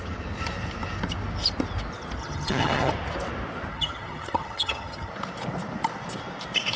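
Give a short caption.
Tennis rally on a hard court: tennis balls struck by racket strings and bouncing off the court, heard as a string of sharp pops.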